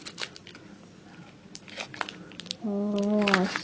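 Candy wrappers crinkling, with scattered light clicks, as wrapped sweets are handled. About three seconds in, a voice holds one long drawn-out sound.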